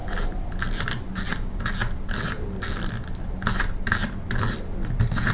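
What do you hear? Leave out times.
Drag knob of a spinning fishing reel being unscrewed by hand, its clicker ratcheting in short, irregular runs of clicks.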